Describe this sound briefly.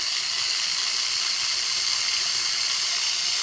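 Drill with a diamond core bit running and grinding into aquarium glass to cut a drain hole.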